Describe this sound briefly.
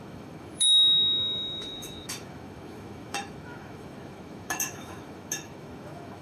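Spoons and forks clinking faintly against china plates.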